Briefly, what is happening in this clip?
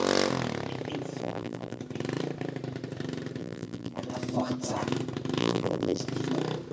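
Motorcycle engine running.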